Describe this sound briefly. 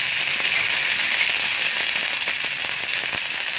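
Fresh curry leaves sizzling in hot mustard oil with cumin seeds and green chilli.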